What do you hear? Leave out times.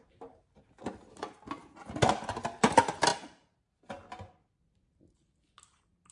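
Clattering knocks and rattles of a pencil case being handled and opened.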